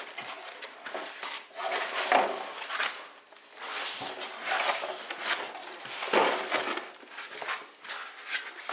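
Foam packing blocks rubbing and scraping against each other and the cardboard box as they are pulled away. The rustling comes in irregular bouts, loudest about a quarter, a half and two-thirds of the way through.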